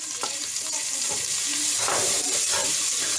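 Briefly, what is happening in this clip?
Chopped onion scraped from a plate with a spatula into a pot of diced calabresa sausage frying in oil.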